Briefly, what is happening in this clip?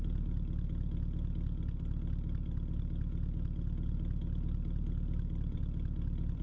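Freshly restored 1937 Terraplane Six's flathead straight-six idling steadily, heard close at the tailpipe.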